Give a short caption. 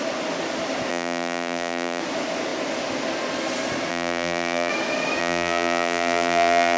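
Newag Impuls electric multiple unit pulling away and accelerating: its traction motors whine, rising steadily in pitch, over the rumble of the train passing.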